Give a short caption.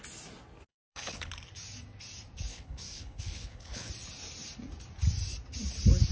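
Aerosol spray-paint can hissing as it sprays thick metallic gold paint onto a helmet, in long passes broken by short stops.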